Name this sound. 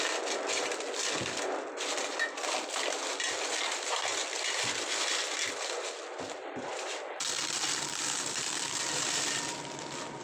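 cling film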